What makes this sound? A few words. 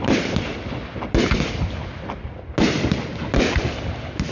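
fireworks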